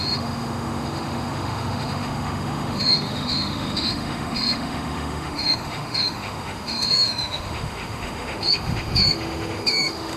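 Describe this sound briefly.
Birds calling.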